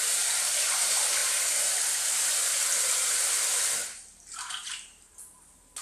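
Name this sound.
running water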